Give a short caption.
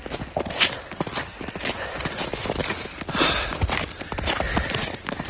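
Footsteps crunching in snow on a walk.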